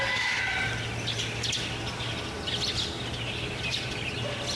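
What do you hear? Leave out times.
Birds calling outdoors: small birds chirping throughout.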